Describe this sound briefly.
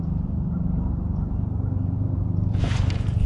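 Fishing reel being cranked steadily on a retrieve, a low rhythmic whirring.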